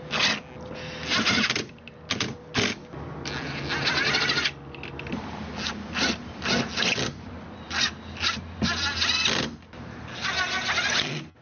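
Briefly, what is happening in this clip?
Cordless DeWalt impact driver with a long extension bit driving screws into a boat's carpeted side rail, running in repeated short bursts with brief pauses between them.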